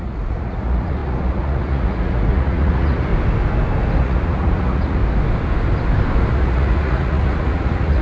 Qiyan Station, Taipei City - Train stops
Train stops, Sony PCM D50 + Soundman OKM II
9 July, 17:47